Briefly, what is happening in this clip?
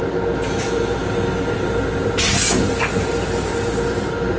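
M7 electric railcar running steadily underneath.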